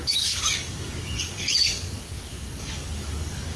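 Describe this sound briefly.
A bird calling.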